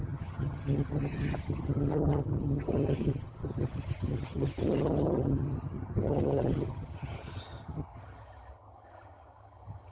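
Wind buffeting the phone's microphone in gusts, a low rumble that comes and goes and dies down about eight seconds in.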